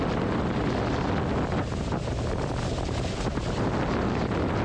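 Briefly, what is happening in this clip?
Steady wind buffeting the microphone over the rush of water off the hulls of a Hobie 16 catamaran sailing fast, at about 16 to 19 knots.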